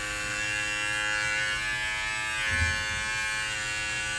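Electric hair clipper buzzing steadily, held against the side of the head to trim a sideburn close to the scalp. A soft low bump is heard about two and a half seconds in.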